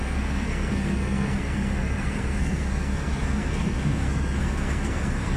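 Steady running noise of a safari park tram heard from on board as it moves along its route: an even, low hum and rumble.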